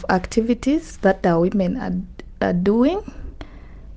...we are at the at the Civic Centre of Sinazongwe, "the Boma", talking to Mary Mwakoi and Victoria Citalu from the Department of Community Development… this clip is from the end of a longer conversation about women clubs and their activities in the area…. here, we are getting to talk about the limits of such activities and how contacts and exchange among the women across the waters, that is from Binga and from Sinazongwe might improve the lives of women on both sides of the Zambezi...
more from this interview: